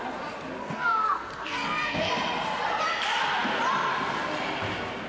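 Children shouting and calling out during an indoor soccer game, the voices ringing around a gymnasium. A high shout comes about half a second in, and a ball thuds a little over one and a half seconds in.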